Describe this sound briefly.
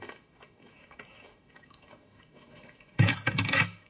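Close tabletop handling sounds: sparse clicks and knocks.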